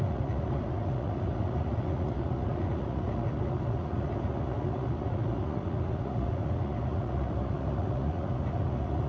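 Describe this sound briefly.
Turboprop airliner's engine and propeller drone heard inside the cabin, steady, with a strong low hum from the propeller.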